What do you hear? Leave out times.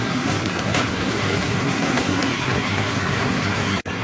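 Mapo tofu sauce sizzling and bubbling in a wok, with scattered crackles over a steady hum.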